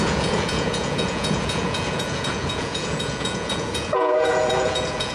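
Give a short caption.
VIA Rail Budd Rail Diesel Car passenger train sounding a series of horn blasts as it approaches.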